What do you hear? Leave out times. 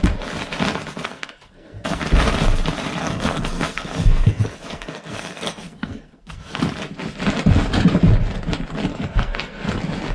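Fiberglass insulation rustling and crackling as it is pushed by hand up into an RV ceiling cavity. The handling goes in stretches.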